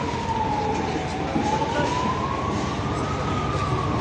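Emergency vehicle siren on a slow wail: one tone sliding down, then up, then down again over a few seconds, above a low steady rumble.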